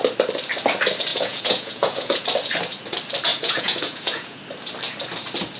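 Small dog spinning after her own tail on a wooden floor: a rapid, irregular clicking and scrabbling of claws on the boards, thinning out near the end.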